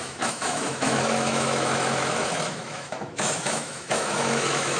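Cordless impact driver with a 5/8 socket backing bolts out of a truck's rear bumper: a couple of short trigger bursts, then a long run, and another long run starting about four seconds in.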